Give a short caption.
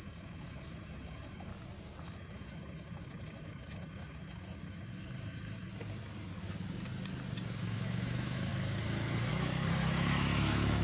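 Steady high-pitched insect drone throughout.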